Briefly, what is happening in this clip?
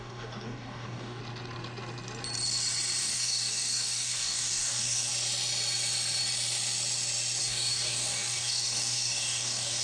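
Electric belt sharpener running with a steady low hum of its motor.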